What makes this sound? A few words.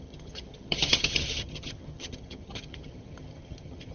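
leaf rustle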